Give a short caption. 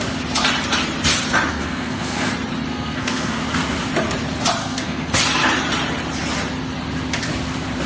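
Two-cavity PET bottle blow molding machine running.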